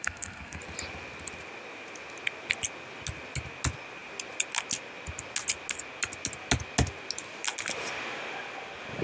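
Computer keyboard being typed on: irregular runs of short key clicks, with a brief pause about one and a half seconds in. A faint steady high whine runs underneath.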